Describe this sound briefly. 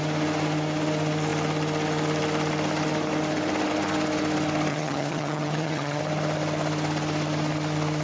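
A homemade single-seat ultralight helicopter running at a steady pitch, its engine and spinning rotor heard together as it hovers just off the ground.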